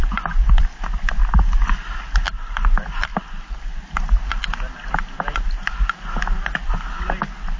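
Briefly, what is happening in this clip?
Water sloshing and splashing as people wade waist-deep through shallow sea water, with frequent sharp, irregular splashes close by over a low rumble of moving water.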